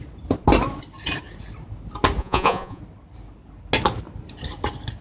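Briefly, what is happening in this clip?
Irregular clicks, light taps and brief rustles as monofilament fishing line is pulled off a spool and strung back and forth across the metal hooks of a wooden line-tensioning board.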